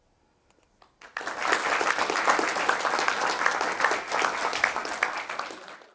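Audience applauding: a dense patter of handclaps that starts about a second in, then fades and cuts off suddenly near the end.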